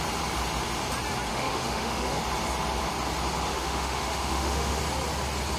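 Heavy semi truck's diesel engine running with a steady low rumble as it slowly tows a house on a heavy-haul trailer, under load.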